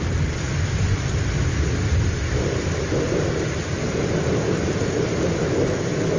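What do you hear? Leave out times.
Heavy rain falling steadily.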